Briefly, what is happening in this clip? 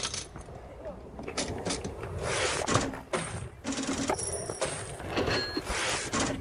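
Edited soundtrack: irregular clattering, noisy hits and short high metallic pings like dropped coins or small chimes.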